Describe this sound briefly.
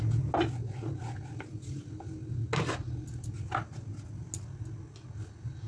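Thin rolled dough being handled by hand on a wooden board.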